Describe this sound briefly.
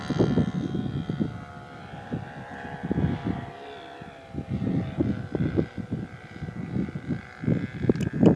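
Petrol engine of a radio-controlled Beagle B121 scale model plane droning steadily in flight.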